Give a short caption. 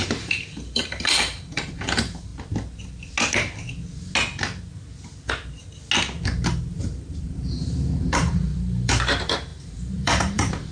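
Plastic Lego Duplo bricks clicking and clacking as hands set them down and press them onto a baseplate and onto each other. The clicks are sharp and irregular.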